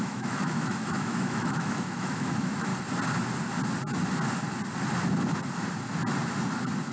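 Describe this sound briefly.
Steady, deep rushing background noise with a few faint clicks.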